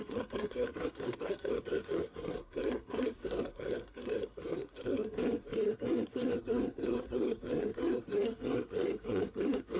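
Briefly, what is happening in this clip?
A manual pocket chain saw, a 63-tooth cutting chain pulled back and forth by two hand straps, sawing through a log about 20 cm thick.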